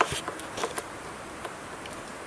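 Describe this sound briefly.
Woodpecker pecking and chiselling into wood.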